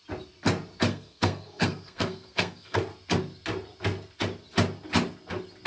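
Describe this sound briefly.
Irregular rustling and clinking knocks of kitchen things being handled.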